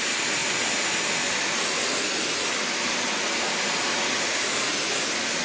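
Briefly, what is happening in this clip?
Garden hose spray nozzle spraying water onto a vinyl boat seat panel to rinse it.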